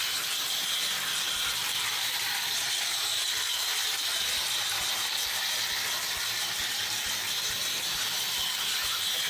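Plarail toy train running on plastic track: a battery-powered DD51 locomotive pulling an observation car and a boxcar. There is a steady whir of its small motor and gears, with short irregular clicks from the wheels running over the track.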